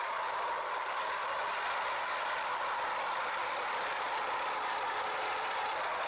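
Steady, even hiss and rumble of an old 1930s newsreel soundtrack, with no distinct events.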